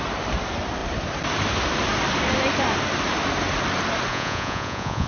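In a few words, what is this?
ocean waves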